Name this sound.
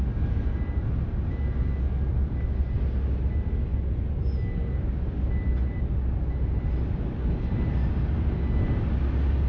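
heavy machinery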